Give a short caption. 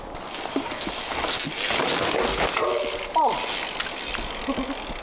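Mountain bike rolling and rattling over a dirt and pine-needle trail, with scattered clicks and knocks from the bike.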